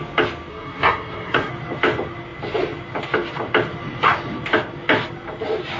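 Wooden spatula scraping and stirring gram flour as it roasts in ghee in a frying pan, about two strokes a second.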